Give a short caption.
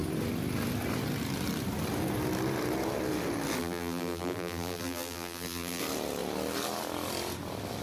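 A group of heavy cruiser motorcycles running together with a deep, steady engine rumble as the bikes pull away from the junction and ride past one after another.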